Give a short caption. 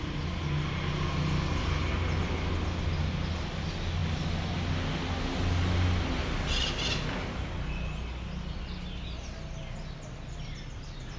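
Dawn birdsong: roosters crowing a few times at intervals.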